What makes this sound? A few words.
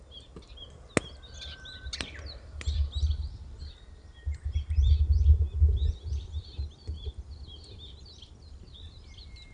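wood fire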